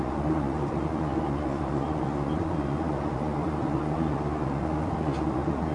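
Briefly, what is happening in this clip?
Steady cabin noise of a Boeing 737-800 in flight, its CFM56-7B engines running: an even rush of air with a low hum and a few steady tones that do not change.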